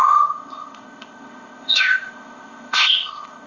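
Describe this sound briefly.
African grey parrot calling.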